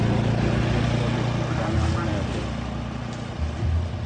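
A motor vehicle's engine passing close by: loudest at the start, then fading over the next few seconds. Under it, a plastic tarp rustles as rice grain is tipped off it into a plastic bag.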